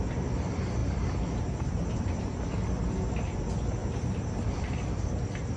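Night insects chirping steadily in a high, even band over a steady low rumble of outdoor ambience, with a few faint ticks.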